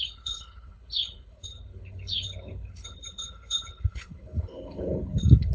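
A bird chirping over and over in short falling notes, with a few held ringing tones. In the second half come low knocks and rustles of the fort's poles being handled, and a sharp click near the end.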